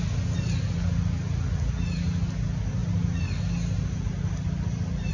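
A steady low mechanical hum, like an engine running, with short high chirps that fall in pitch several times.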